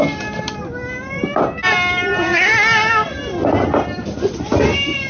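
Cats meowing for food at feeding time, a run of drawn-out calls, one of them wavering, broken by a few sharp knocks as ceramic food bowls are set down.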